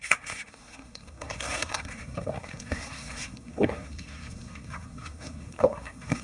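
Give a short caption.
A person sucking banana milk up a straw from a small plastic bottle, close to the microphone.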